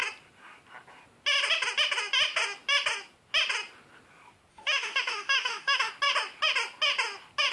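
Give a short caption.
Red rubber spider dog toy squeaking repeatedly as a French bulldog chews on it, in quick runs of short, high squeaks broken by brief pauses.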